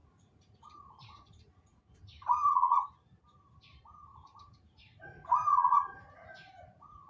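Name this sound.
dove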